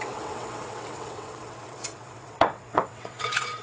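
Ice cubes knocking and clinking against a glass bowl of ice water as a hand moves blanched wakame around in it: two dull knocks about two and a half seconds in, then a short run of sharp, ringing clinks. A steady hiss and low hum lie underneath.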